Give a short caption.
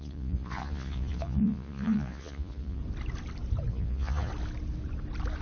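Sea kayak paddling: paddle strokes and water splashing and lapping against the kayak hull, picked up by a camera on the deck, with wind on the microphone.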